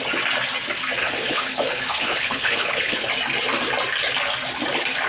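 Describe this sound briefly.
Water rushing and splashing steadily into a concrete fish pond during a water change.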